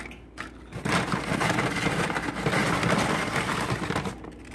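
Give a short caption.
Tortilla chips rustling and crunching as they are handled and laid into a dish: a few scattered light clicks and taps.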